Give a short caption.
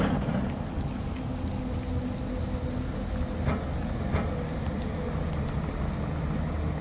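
Excavator's diesel engine running steadily with a low drone.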